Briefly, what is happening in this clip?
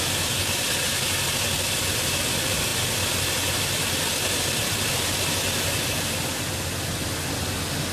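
Plastic waste washing line machinery running: a steady din of motors with a strong hiss and a steady hum.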